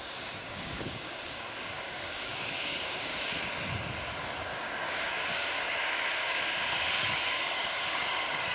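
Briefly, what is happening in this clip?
Jet engines of a Boeing 737 airliner running as it taxis: a steady jet roar with a faint whine.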